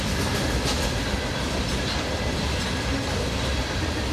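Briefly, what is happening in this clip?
Freight cars of a coal train rolling past, wheels clacking over the rail joints.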